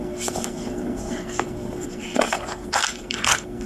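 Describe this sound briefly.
Small hard plastic toy pieces, tiaras, hair bands and bead necklaces, clicking and clattering against each other and a plastic toy case as they are handled and lifted out.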